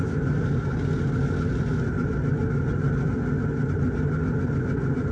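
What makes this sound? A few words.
tractor engine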